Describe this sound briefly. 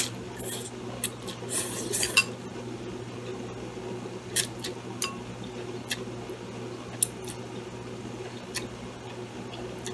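Noodles being slurped and chewed from a ceramic bowl with chopsticks.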